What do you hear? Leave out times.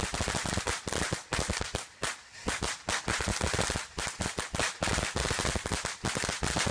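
Ground fountain firework hissing as it sprays sparks.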